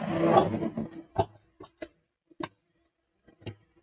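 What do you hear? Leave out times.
Large tailor's shears cutting through blouse fabric on a table.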